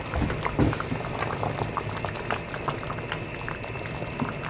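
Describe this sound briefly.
Thick plum jam boiling hard in a stainless steel pot, a steady run of bubbling and small pops as it nears its gelling point.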